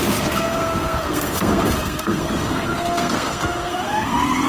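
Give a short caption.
Garbage truck pulling away.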